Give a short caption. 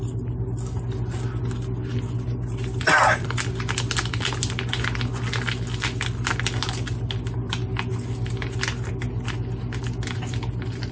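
Home furnace blower running with a steady low hum.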